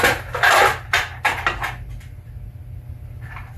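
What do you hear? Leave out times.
Clear plastic distributor cap handled and fitted onto a GM HEI distributor.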